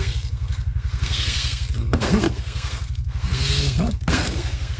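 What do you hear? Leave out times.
Hens clucking and calling.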